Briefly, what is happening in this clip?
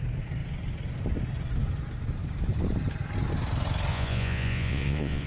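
Small motor scooters riding along a narrow concrete quay, their engines humming steadily.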